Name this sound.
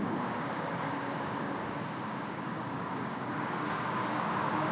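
motorcycle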